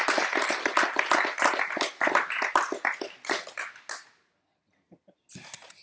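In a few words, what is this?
applause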